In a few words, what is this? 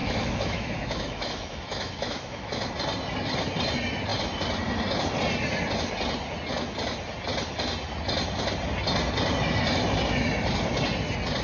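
train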